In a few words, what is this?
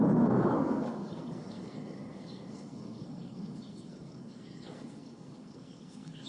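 wind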